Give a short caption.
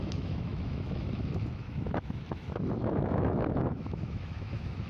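Wind buffeting the microphone of a camera carried on a moving bicycle.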